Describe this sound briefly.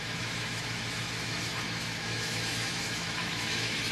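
Heavy demolition machinery's diesel engine running steadily, with scattered cracks and clatter of breaking concrete and steel.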